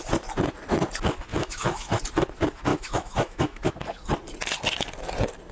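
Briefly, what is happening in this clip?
Close-miked crunching of crushed ice mixed with red dragon fruit as it is bitten and chewed, a fast, steady run of crunches, with a metal spoon now and then scraping the plastic pot.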